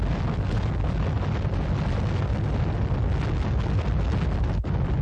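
Space Shuttle rocket launch: the solid rocket boosters and main engines firing at liftoff, a steady heavy rumble with a rough hiss over it. There is a brief dropout near the end.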